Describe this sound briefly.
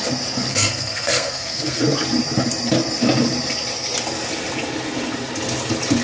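Blended kale and parsley juice trickling through a mesh sieve into a glass measuring jug, as the pulp is poured in from a blender cup. A few sharp knocks of the cup and sieve against the glass stand out.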